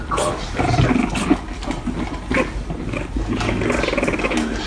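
Three-week-old Boston terrier puppies making small, faint vocal sounds as they clamber over one another, mixed with short, irregular scuffs and clicks.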